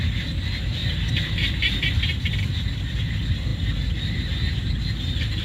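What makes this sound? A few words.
animal calls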